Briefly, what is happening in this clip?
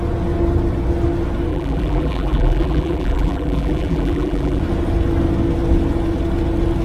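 Suzuki Jimny driving at steady speed, heard from inside the cabin: a constant engine hum over low tyre and road rumble, with a few brief knocks.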